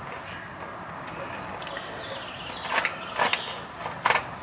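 A few sharp metallic clicks, about three, three and a half and four seconds in, as the removed differential drain plug and socket are handled over the drain pan. A steady, evenly pulsing high-pitched tone runs behind them.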